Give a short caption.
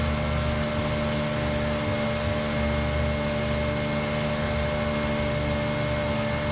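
Motorboat engine running steadily at speed over rushing wake water and wind on the microphone.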